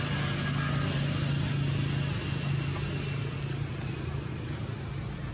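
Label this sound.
engine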